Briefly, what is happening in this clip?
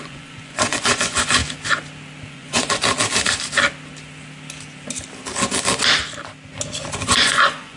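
Paring knife slicing through an onion held on the steel prongs of an onion holder, against a wooden cutting board.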